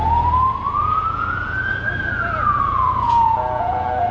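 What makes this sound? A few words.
siren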